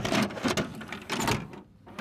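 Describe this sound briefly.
A VCR taking in a videotape and starting playback.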